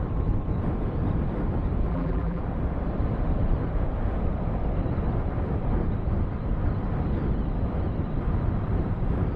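Steady wind rush over the microphone of a motorcycle at highway speed, about 100 km/h into a headwind, with the Triumph Bonneville T100's engine and road noise underneath.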